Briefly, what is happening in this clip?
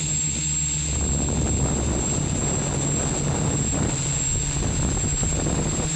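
Quadcopter's electric motors and propellers buzzing, picked up by its onboard camera, with wind rushing over the microphone and a steady high whine throughout.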